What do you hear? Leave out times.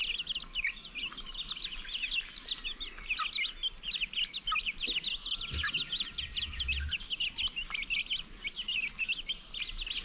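A flock of baby chicks peeping continuously, many short high chirps overlapping one another, with a few brief low rumbles underneath.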